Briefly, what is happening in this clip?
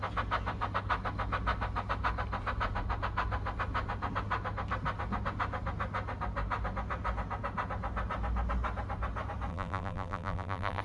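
Recorded exhaust of the Ffestiniog Railway's narrow gauge steam locomotive 'Prince', played through the DCC sound decoder and speaker of a model locomotive: steady, rapid chuffing while running.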